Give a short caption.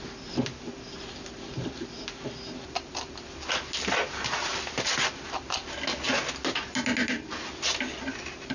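Steel flange being tapped by hand.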